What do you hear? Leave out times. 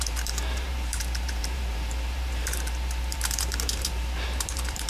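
Computer keyboard typing: faint, irregular runs of key clicks with short pauses, over a steady low hum.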